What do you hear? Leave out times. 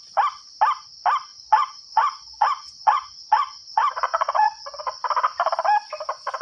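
White-breasted waterhen (ruak-ruak) calls played as a lure through a small horn loudspeaker.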